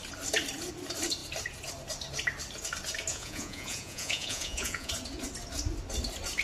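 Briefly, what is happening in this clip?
Silicone spatula stirring a wet flour-and-water pizza dough mixture in a bowl: faint, irregular wet clicks and scrapes.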